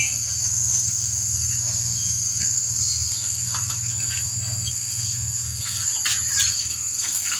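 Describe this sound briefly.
Steady high-pitched chorus of crickets, with scattered sharp clicks of cats crunching dry kibble and a few short chirps.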